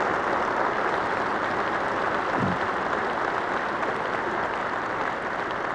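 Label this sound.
applause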